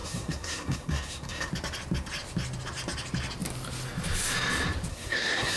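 Felt-tip marker writing on a sheet of paper: faint, short scratching strokes as block letters are written out one after another.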